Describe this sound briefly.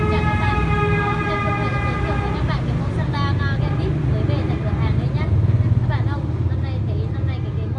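Street traffic rumbling.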